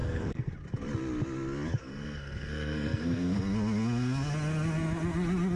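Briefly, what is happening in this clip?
Dirt bike engine revving up and down through the gears, pitch climbing and falling as the rider works the throttle.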